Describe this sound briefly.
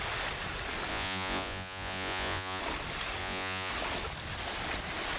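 Wind buffeting the microphone in gusts, a rough rumbling noise, over the wash of sea surf.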